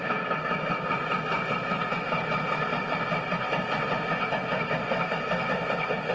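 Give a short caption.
Southern steam locomotive 2716 running across a trestle: a loud, steady mass of exhaust and running noise with a fast flutter through it.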